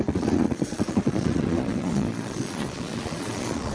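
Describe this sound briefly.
Wind rushing and buffeting on a phone microphone while riding a snowboard, mixed with the board sliding over snow.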